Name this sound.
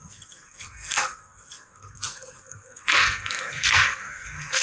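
plastic packaging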